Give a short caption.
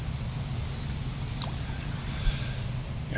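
Steady outdoor ambience: a constant low rumble under a high, even hiss.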